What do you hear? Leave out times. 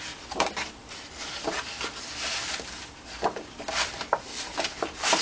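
Cardstock being folded along its score lines and handled on a scoring board: scattered paper rustles and light knocks.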